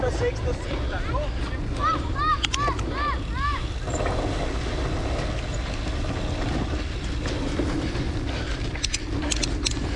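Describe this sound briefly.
Wind buffeting a bike-mounted action camera's microphone, with the cyclocross bike rattling and clicking as it rides hard over bumpy grass.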